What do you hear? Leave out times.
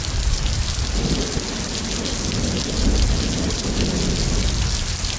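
Steady rain, a hiss flecked with the ticks of single drops, over low rumbles that come and go.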